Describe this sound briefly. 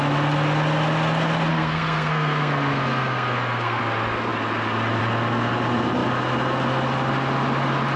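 Suzuki Swift Sport's 1.6-litre four-cylinder engine pulling hard through the gears.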